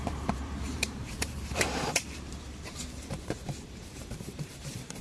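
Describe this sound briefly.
Gloved hands pressing and smoothing a thick spiced paste onto flatbread on a wooden board: scattered soft pats and small taps.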